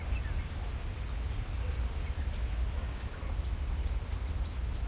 Stereo recording in a farm on iPhone SE with Zoom iQ5 and HandyRec. App.